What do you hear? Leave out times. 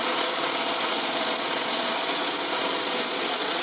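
Toyan FS-S100 single-cylinder, single-overhead-cam four-stroke nitro model engine running in an RC crawler.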